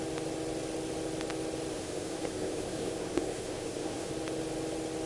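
Small helicopter's engine and rotors running steadily in low-level flight, heard inside the cabin as an even drone of several tones over a hiss, with faint ticks about once a second.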